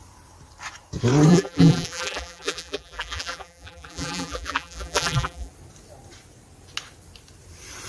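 Two short animal calls about one and a half seconds in, the loudest sound, amid light clicking and rustling of plastic cell trays as tomato seedlings are squeezed out and handled.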